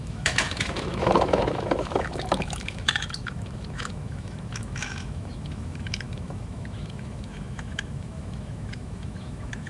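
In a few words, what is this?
water splashing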